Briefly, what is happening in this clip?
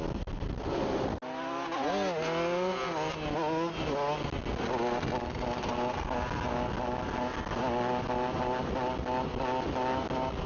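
A KTM supermoto's single-cylinder engine heard from on board, pulling hard and held at high revs.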